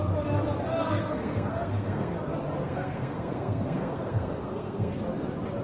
Тель-Авив, Израиль - Carmel Market
a walk through Carmel Market during day time